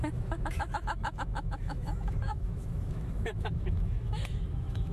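Car cabin noise while driving: a steady low rumble from the road and engine. Over it, in the first couple of seconds, comes a quick run of about a dozen short pitched chirps, roughly six a second, and a few sharp clicks follow later.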